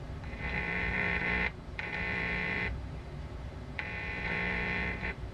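Emmerson 505 tube radio's loudspeaker putting out a harsh buzz that drops out and comes back three times, which the owner suspects is an intermittent volume control pot.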